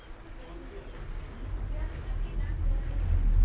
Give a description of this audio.
Berlin, Plänterwald, river Spree, crossing the river on a public transport ferry boat. (Sony PCM D50, DPA4060)